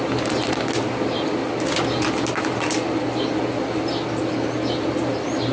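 Light rustling and crinkling of a clear plastic packaging bag being handled, with a few sharp clicks.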